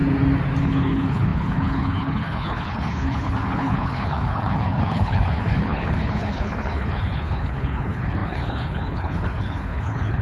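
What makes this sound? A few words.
vehicle engine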